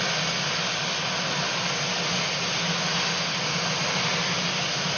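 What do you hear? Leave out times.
Marine One, a Sikorsky VH-3D Sea King, running its turbine engines: a steady, loud rush of engine noise that does not change.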